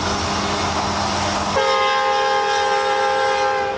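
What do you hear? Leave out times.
Norfolk Southern freight train led by an EMD SD70M locomotive approaching and passing, diesel engines running under a steady rumble of wheels on rail.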